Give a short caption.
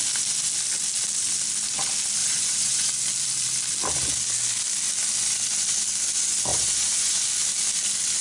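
Diced red onion, celery, carrots and peppers sizzling in hot oil and lamb drippings in a stainless steel sauté pan, a steady frying hiss. A few short knocks stand out now and then.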